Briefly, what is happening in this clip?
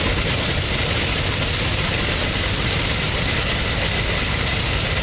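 Grumman F7F Tigercat's two Pratt & Whitney R-2800 radial engines idling steadily, propellers turning, heard close up in front of the aircraft.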